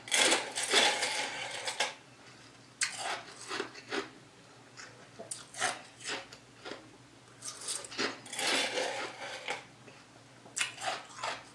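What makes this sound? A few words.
ice chewing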